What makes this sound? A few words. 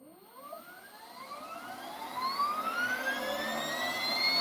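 electric motor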